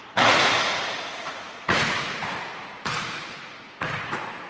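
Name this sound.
basketball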